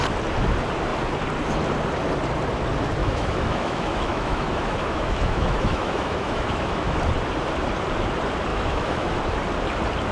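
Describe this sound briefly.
Steady rush of a shallow river's flowing water.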